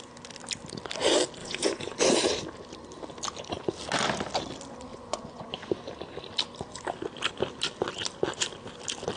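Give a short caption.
A person chewing and biting stewed monkfish close to a clip-on microphone: wet mouth clicks, smacking and crunching as meat is gnawed off the bony pieces, with a few louder bites now and then.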